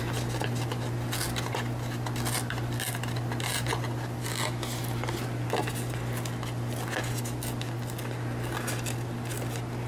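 Paper torn by hand in small nips along its edges to distress them: a string of short, irregular rips over a steady low hum.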